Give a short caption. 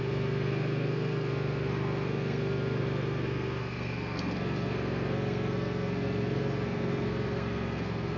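Triumph Street Twin's 900 cc parallel-twin engine running at a steady note while riding.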